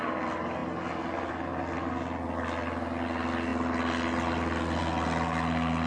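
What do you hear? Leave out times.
Cessna 152's four-cylinder Lycoming engine and two-blade propeller at takeoff power as the plane climbs out, a steady engine drone.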